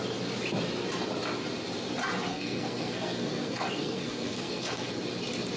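A Ragdoll kitten's claws and paws making scattered light clicks and taps on a tile floor and a sisal scratching post as it plays, the sharpest click a little under two and a half seconds in, over a faint steady hum.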